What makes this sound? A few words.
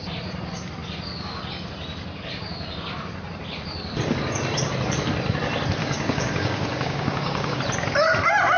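rooster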